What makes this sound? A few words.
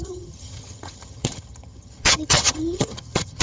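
knocks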